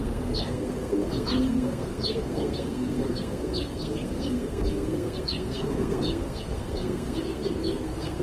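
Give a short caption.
Racing pigeons cooing continuously in the loft, a low rolling murmur.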